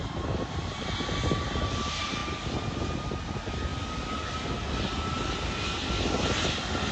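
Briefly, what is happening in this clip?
Jet engines of an Airbus A330-243 airliner, Rolls-Royce Trent 700s, passing close.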